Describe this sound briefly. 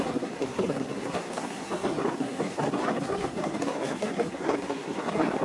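Passenger train running, heard through an open carriage window: a steady low hum over the rush of wheels on rail.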